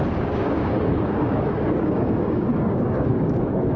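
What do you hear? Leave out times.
Alpha Jet turbofan engines running as a steady jet noise.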